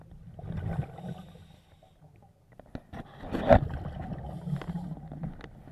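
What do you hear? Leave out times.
Scuba diver breathing through a regulator underwater.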